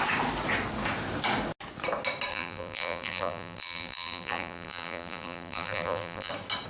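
Metal spoon stirring a thick cornflour-and-sauce batter in a glass bowl: soft scraping and irregular light clicks of the spoon against the glass, with a couple of sharper clinks about three and a half seconds in.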